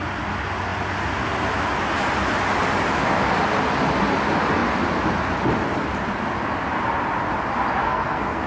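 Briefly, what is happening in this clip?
Class 701 diesel tower railcar approaching from a distance: a steady engine and running noise that slowly grows louder.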